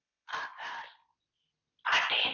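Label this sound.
human breath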